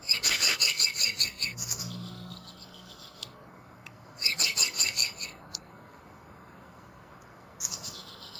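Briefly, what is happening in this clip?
American robin singing.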